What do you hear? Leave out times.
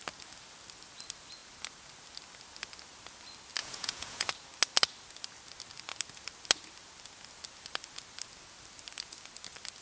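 Small wood fire crackling in a BondStove Mini twig stove, with irregular sharp pops and snaps throughout.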